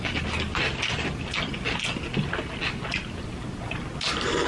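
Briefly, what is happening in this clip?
Close-up eating sounds: wet chewing and lip smacks as rice is eaten by hand, with sips of coffee from a mug.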